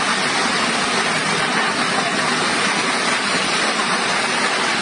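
Fast floodwater rushing in a steady, even wash of noise, with no separate events.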